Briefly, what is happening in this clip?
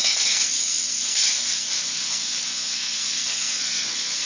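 Spray foam gun hissing as it sprays two-part open-cell polyurethane foam into wall stud cavities.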